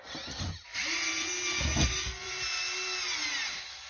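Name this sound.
electric motor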